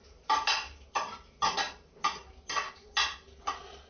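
Metal ladle stirring leafy soup in a stainless steel pot, knocking and scraping against the pot about twice a second.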